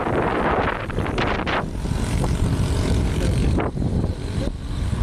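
Wind buffeting the microphone of a camera carried on a moving bicycle: a loud, steady rush with low rumble and a few short knocks.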